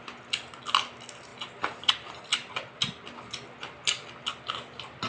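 Close-up mouth sounds of chewing fried marinated lizardfish: wet smacks and crunchy clicks at an uneven pace, about two a second.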